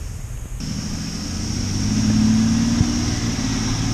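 School bus engine running with a low, steady rumble that grows louder over the first couple of seconds and then holds steady. A sharp click comes just before it.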